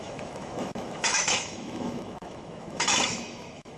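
Short bursts of metallic ringing and clinking, twice, just under two seconds apart, over a low crowd murmur.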